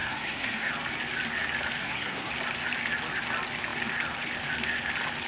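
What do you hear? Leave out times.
Torrential hurricane rain pouring down, a dense, steady hiss of drops on pavement, lawn and standing floodwater.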